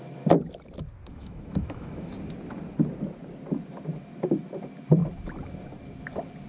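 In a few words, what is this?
fish handling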